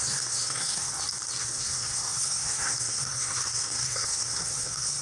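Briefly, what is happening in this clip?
Finely chopped ginger and garlic sizzling in hot oil in an iron wok, stirred with a metal ladle that clicks and scrapes against the pan. The sizzle slowly grows quieter.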